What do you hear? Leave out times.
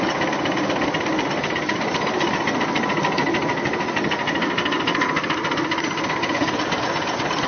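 Ride-on miniature garden railway locomotive running steadily along the track, heard from on board: a fast, even, engine-like chugging with a faint steady whine.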